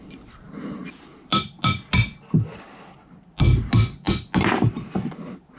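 Sharp metallic clicks and clinks of a screwdriver tip and small metal parts against a bronze arbor bushing, in two quick groups about one and a half and three and a half seconds in.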